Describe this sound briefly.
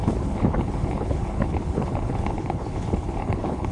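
Steady cabin noise of a Zeppelin NT airship in cruise: the low, even drone of its propeller engines and airflow, heard from inside the gondola, with a few faint ticks.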